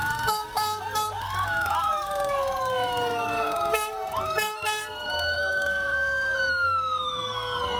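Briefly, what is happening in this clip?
Several fire truck and ambulance sirens sounding at once, overlapping wails that rise quickly and fall in long slow glides.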